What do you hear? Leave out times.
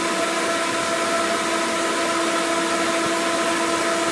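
Steady mechanical hum and hiss from a motor or fan running, with several steady tones and no change in level.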